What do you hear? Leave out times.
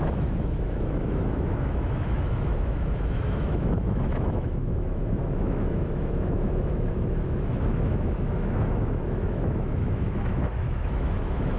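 Wind rushing over the microphone on a moving Honda PCX 150 scooter, with the scooter's single-cylinder engine running underneath, its note rising and falling a few times with speed.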